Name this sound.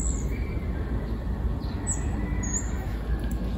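parrot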